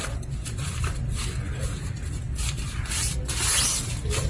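A tripod's carry bag being unzipped and the tripod slid out of it: several short zipping and rubbing rasps, the longest and loudest a little after three seconds in.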